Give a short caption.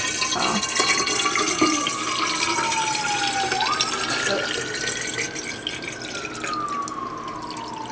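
Kitchen tap running loudly while an insulated stainless-steel water bottle is rinsed.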